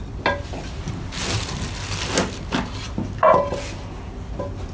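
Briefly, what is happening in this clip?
Wooden spatula scraping and tapping a non-stick frying pan as scrambled egg is pushed out onto plates. There is a scatter of sharp taps, each with a brief ring from the pan.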